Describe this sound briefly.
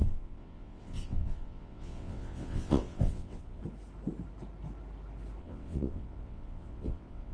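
Scattered soft thumps and knocks from a poodle moving about and playing with a ball on the sofa and wooden floor.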